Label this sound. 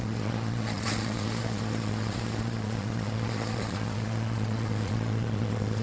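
boat engine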